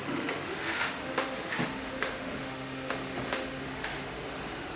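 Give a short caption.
Stick vacuum cleaner running steadily while it is pushed over a rug and a tiled floor.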